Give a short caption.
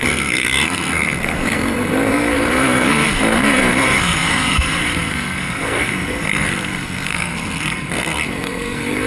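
Dirt bike engine being ridden hard, revving up and falling back over and over as the rider works the throttle and gears, with a rushing noise of wind on the microphone. A few sharp knocks cut through.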